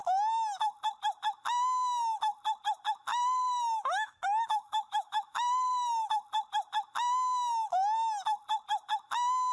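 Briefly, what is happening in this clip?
Seagull calls repeating rapidly, each a short arching cry.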